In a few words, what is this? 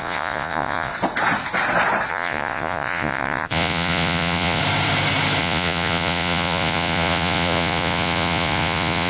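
fire engine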